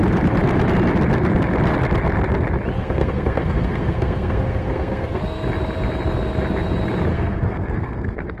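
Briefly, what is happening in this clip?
The E-flite Viper's 70 mm electric ducted fan running with a rush of air and a steady whine.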